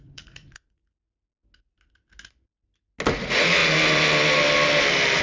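Electric drill running steadily at one speed for about two seconds, starting a little past halfway, after a few faint clicks of handling.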